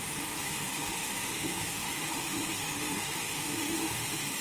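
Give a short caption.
Logik L612WM13 washing machine taking in water.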